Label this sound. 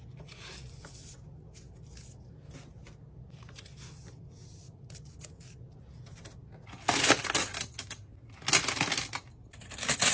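straws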